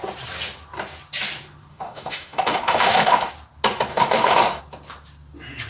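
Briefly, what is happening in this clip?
Hand ratchet clicking in repeated short bursts as it is swung back and forth on a fastener in a Jeep engine bay, with short pauses between strokes. A steady low hum runs underneath.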